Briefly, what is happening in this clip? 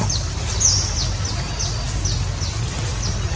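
Small birds chirping.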